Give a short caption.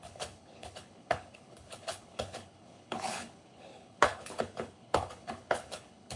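Chef's knife chopping fresh green herbs on a wooden cutting board.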